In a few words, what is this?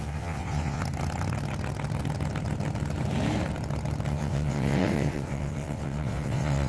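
race car engine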